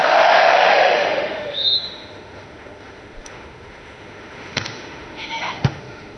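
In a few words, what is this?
volleyball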